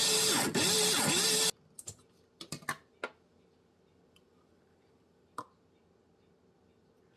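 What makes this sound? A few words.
blender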